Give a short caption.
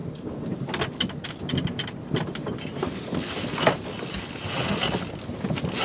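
Deck and rigging sounds of a Bavaria 36 sailing yacht going through a tack: a few sharp clicks and knocks.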